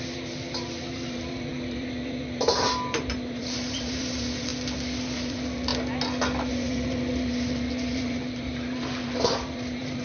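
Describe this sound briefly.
Metal ladle scraping and knocking against a wok while stir-frying fried rice over a gas flame, with sizzling.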